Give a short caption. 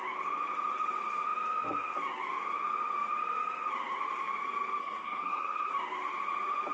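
Shark Sonic Duo hard-floor cleaner running with a polishing pad on a wood floor.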